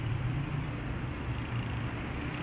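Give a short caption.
City road traffic: a steady rumble of car engines and tyres, with a few cars passing closer and louder at times.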